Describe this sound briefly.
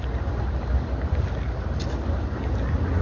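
Low street-traffic rumble with wind on the microphone.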